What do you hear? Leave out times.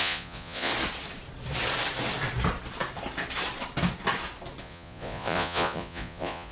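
An Upper Deck Artifacts hockey card box and its foil packs being handled and opened: cardboard and wrapper rustling and crinkling in irregular bursts.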